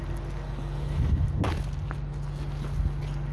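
An engine running steadily at idle as a low hum, with one sharp knock a little under one and a half seconds in.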